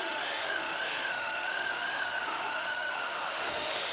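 Seyvum 6-inch cordless electric mini chainsaw cutting through a ponderosa pine log, its motor whining steadily under load. The pitch wavers a little as the chain bites.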